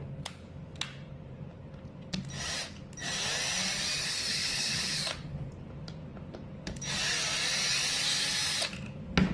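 Cordless drill-driver turning a screw out of a small LED headlight board, running in two bursts of about two seconds each, with a few light clicks of handling between them.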